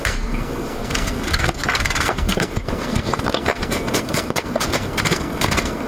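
Leaves being torn off a head of green cabbage, then a knife cutting them on a plastic cutting board: a quick run of crisp cracks and knocks.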